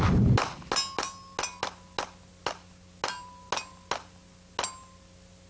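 Pistol fired rapidly, about eleven shots in some four seconds, several of them followed by the ringing clang of steel targets being hit; the shooting stops a little before five seconds in.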